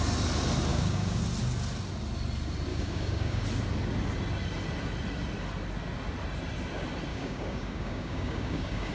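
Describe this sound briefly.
CN diesel freight train approaching and passing: a steady low locomotive engine drone that grows louder.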